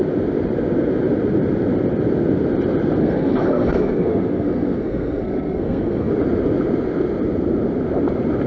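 Ocean surf breaking and washing over a rock shelf, a steady rushing noise, with a single sharp knock a little over three and a half seconds in.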